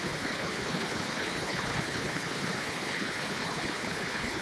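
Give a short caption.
The Arve river in heavy flood: fast, muddy, churning water rushing in a loud, steady, unbroken wash of noise.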